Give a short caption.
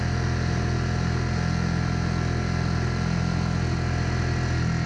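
Motorcycle engine idling just after start-up, running while the stator's AC output is measured.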